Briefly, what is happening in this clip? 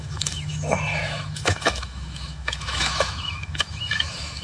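Hands handling a stainless steel water bottle.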